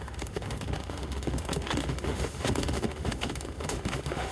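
Wind buffeting the phone's microphone in a steady low rumble, with irregular crackles and knocks from the phone being handled.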